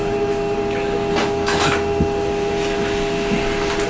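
Printer running with a steady hum while it prints, with a few faint soft ticks.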